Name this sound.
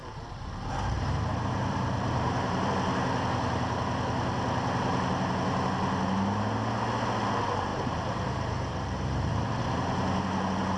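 vehicle engine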